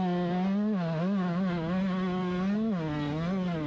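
125 cc two-stroke motocross bike engine running at high revs under race throttle. Its pitch wavers and dips briefly about a second in, then drops to a lower steady pitch about three seconds in.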